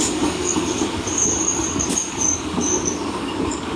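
Kolkata suburban electric local train (EMU) rolling past the platform: a steady rumble of wheels on rail, with high-pitched squeals that come and go, strongest about halfway through.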